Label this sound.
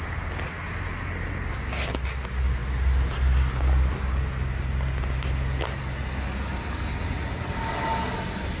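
car engine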